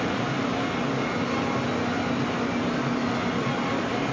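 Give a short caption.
C.R. Onsrud F98HM25 five-axis CNC hybrid mill running steadily.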